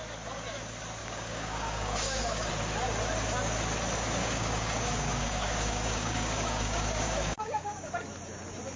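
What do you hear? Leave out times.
Heavy Ashok Leyland truck's diesel engine running steadily under load as the truck is driven through deep mud.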